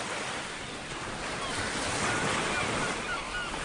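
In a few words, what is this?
ocean waves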